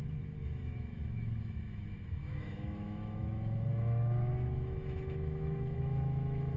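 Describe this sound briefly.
Car engine pulling away and accelerating.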